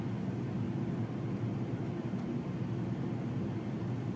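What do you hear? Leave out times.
Steady low hum of a running fan-type appliance, even in level throughout.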